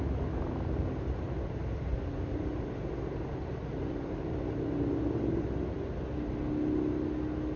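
Steady distant engine drone with a humming tone that swells about halfway through and again near the end.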